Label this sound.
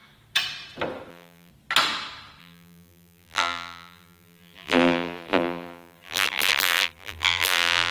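metal clanking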